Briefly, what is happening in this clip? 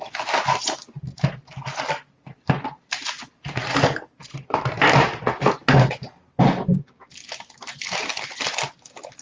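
A cardboard trading-card hobby box being torn open and its wrapped packs pulled out and handled. The sound is irregular rips, scrapes and crinkles.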